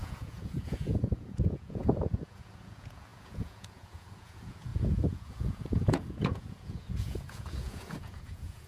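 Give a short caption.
Rear seat backs of a 2010 Toyota Yaris hatchback being folded and moved by hand.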